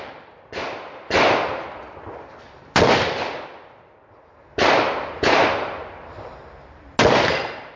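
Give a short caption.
Gunshots from a firearm on a competition shooting range.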